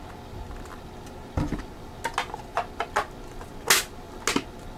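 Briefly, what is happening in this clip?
Irregular plastic clicks and knocks from handling the white plastic casing of a nebulizer compressor as it is worked on by hand, with a few sharper snaps among lighter taps.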